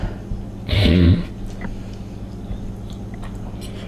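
A person eating spaghetti: a short vocal sound about a second in, then faint chewing and a few small clicks over a steady low hum.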